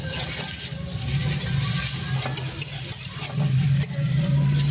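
Metal spoon stirring and scraping wet kwetiau (flat rice noodles) around an aluminium pan, with a hiss and scattered clicks. Under it runs a steady low engine hum that grows louder in the second half.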